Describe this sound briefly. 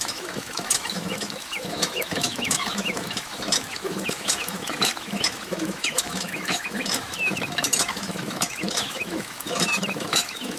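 Miniature hand-operated water pump being worked: rapid small clicks and ticks with a few short squeaks from the mechanism, along with water trickling from its straw spout.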